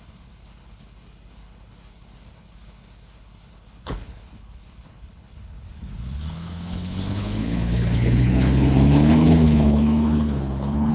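Jeep engine revving as it drives through snow, growing louder to a peak and then fading as it pulls away, its pitch rising and dipping with the throttle. A single sharp click about three and a half seconds in.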